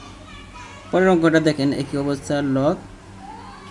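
A child's high-pitched voice for about two seconds, starting about a second in, over a low steady hum.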